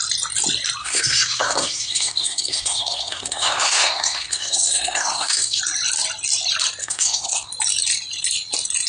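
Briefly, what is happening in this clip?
Water from a garden hose spray nozzle splashing and dripping in irregular spatters as a capuchin monkey's hand blocks the spray.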